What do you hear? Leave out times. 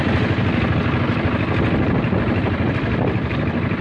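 Motorized outrigger boat's engine running steadily under way, with water rushing past the hull.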